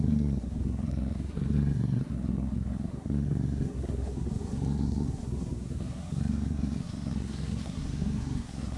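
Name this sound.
cat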